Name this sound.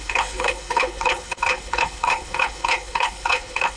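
clock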